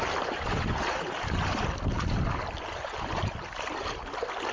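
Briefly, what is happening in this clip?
Wind gusting over the microphone in uneven low rumbles, over the wash of small waves at the shore.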